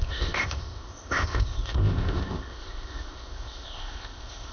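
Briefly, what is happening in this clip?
A BMX bike rolling and landing on concrete skatepark ramps, heard at a distance over outdoor ambience.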